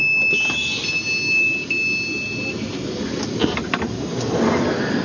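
Class 450 Desiro train's passenger door opening after the open button is pressed: a steady high warning beep sounds for about two and a half seconds, briefly broken about one and a half seconds in, over a hiss from the door gear. A few clicks follow near the middle.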